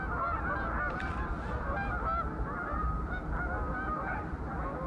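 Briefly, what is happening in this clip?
A large flock of geese honking, many overlapping calls at once, as the flock takes flight.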